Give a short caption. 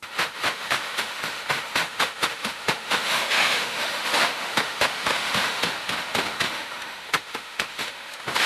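A stick scraping and swatting snow off a tarp roof.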